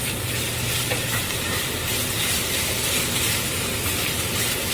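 Sliced bell peppers and onions sizzling steadily in a hot skillet as a spatula stirs and scrapes through them, with a few light clicks of the utensil against the pan.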